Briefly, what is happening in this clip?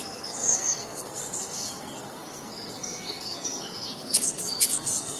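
Small songbirds chirping and twittering in quick high-pitched notes throughout, over a steady low background noise of outdoor ambience.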